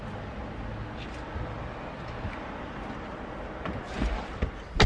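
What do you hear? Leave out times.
Steady open-air noise coming through an open car door.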